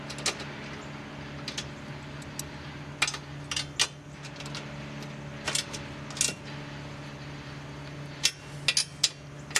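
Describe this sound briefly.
Half-inch socket wrench tightening the nuts on a foot pedal's 5/16-inch carriage bolts: scattered metallic clicks and clinks, some in quick pairs, over a steady low hum.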